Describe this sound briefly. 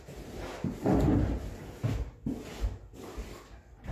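Paintbrush scrubbing glue onto a bare OSB subfloor along the wall, in irregular rubbing strokes with a few sharper knocks.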